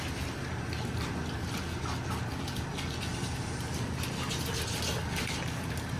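Saluki puppies moving about on a laminate floor: scattered light clicks and taps over a steady low hum.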